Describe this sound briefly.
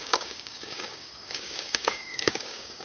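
Steady high-pitched insect chorus.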